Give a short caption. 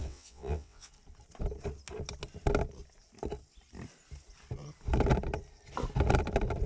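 Black pigs grunting and snuffling in irregular bursts right at the microphone, with clicks and knocks as a snout nudges the camera.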